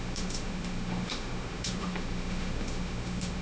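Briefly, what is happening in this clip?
Hands breaking and picking apart steamed blue crab shells: scattered small cracks and clicks, over a steady low hum.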